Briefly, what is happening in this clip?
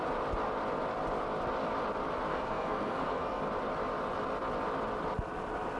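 Textile-mill machinery running with a steady, many-toned hum.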